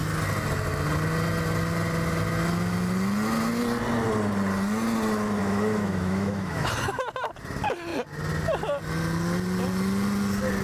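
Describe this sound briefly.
Yamaha snowmobile engine running under throttle through deep snow, over a steady rush of wind and snow spray.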